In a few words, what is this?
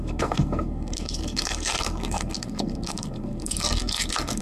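card pack wrapper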